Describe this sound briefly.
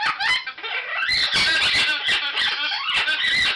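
Pet parrot squawking and screeching loudly, a run of harsh squealing calls.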